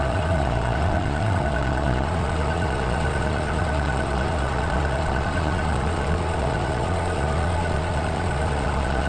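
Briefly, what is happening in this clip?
Farm tractor engine running steadily as it drives.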